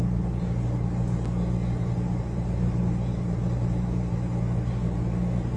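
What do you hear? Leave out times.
Steady low hum with no distinct events.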